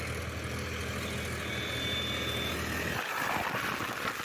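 Tractor diesel engine running: a steady drone that, about three seconds in, gives way to a rougher, uneven engine clatter close by, from the Powertrac Euro 50.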